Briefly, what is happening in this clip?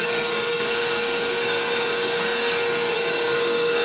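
Shop vacuum running steadily through the CNC's dust-collection hose: an even rush of air with a constant motor tone.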